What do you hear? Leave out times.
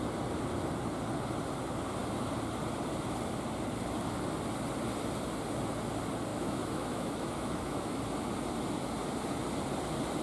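Ocean surf breaking and washing onto a beach, a steady rush that swells a little late on.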